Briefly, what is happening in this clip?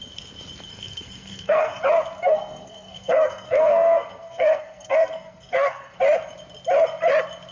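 Hunting beagles baying on a rabbit's scent trail: short, repeated bawls.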